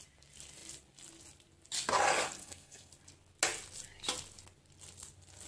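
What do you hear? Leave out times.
A metal utensil stirring and mashing soft cooked rice and lentils in an aluminium pressure cooker: wet squelching and scraping, with a few sharp knocks of the utensil against the pot.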